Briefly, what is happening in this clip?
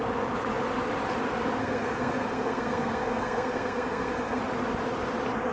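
Steady, dense buzzing of a mass of honey bees flying and fighting around a hive under a robbing attack.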